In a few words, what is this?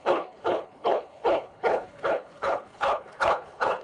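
model train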